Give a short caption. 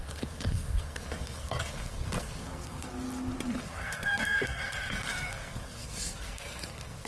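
Wooden spatula stirring dough in a glass bowl, with repeated small knocks and scrapes against the glass. Farm animals call in the background.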